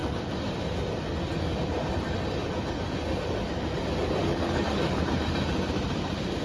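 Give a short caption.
Freight cars of a Norfolk Southern manifest train, tank cars and gondolas, rolling steadily past a grade crossing: a continuous noise of steel wheels on the rails.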